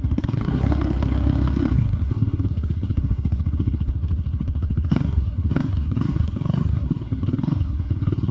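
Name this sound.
ATV engine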